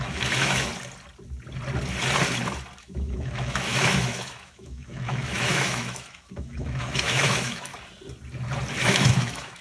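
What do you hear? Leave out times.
LG Turbodrum WTR807 direct-drive top-loader washing.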